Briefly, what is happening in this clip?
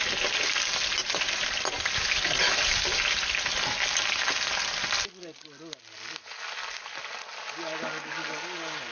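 Pork frying in hot oil in a wok over a wood fire.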